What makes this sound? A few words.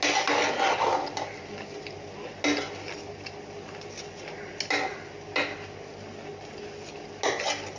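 spoon in pot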